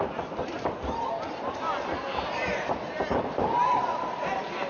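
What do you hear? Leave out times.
Spectators shouting and yelling around a kickboxing cage, over repeated sharp smacks and thuds of gloved punches, kicks and footwork.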